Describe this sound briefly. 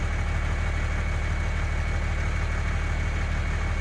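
Engine idling steadily: an even, deep running sound with fine rapid pulsing and a thin high whine held over it, unchanging throughout.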